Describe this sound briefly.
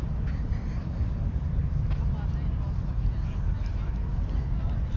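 Steady low rumble of wind on a chest-mounted action camera's microphone.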